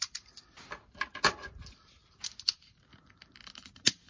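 Hard plastic parts of a Masters of the Universe Origins Roboto action figure clicking and rattling as they are handled and worked apart, scattered light clicks with a sharper snap about four seconds in.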